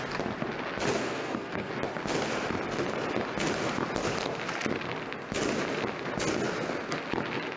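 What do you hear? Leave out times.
Many fireworks and firecrackers going off at once.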